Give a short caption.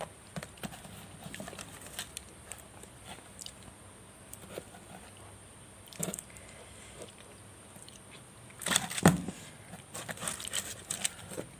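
Crispy fried chicken coating crunching and crackling as the pieces are pulled apart by hand, with scattered sharp clicks and rustles from the cardboard box.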